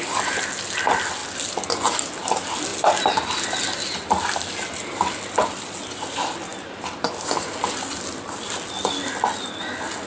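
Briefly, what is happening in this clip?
Hands kneading raw prawns into a thick masala of spice powders, flour and paste in a plastic bowl: soft squishing with irregular knocks and taps against the bowl.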